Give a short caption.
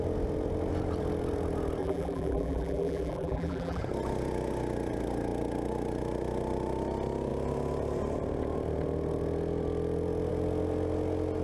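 Go-kart engine heard from on board, running at high revs through a lap.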